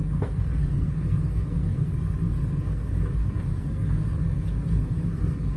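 Steady low background hum with a few faint soft ticks.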